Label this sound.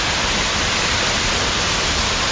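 waterfall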